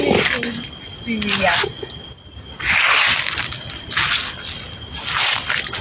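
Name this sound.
footsteps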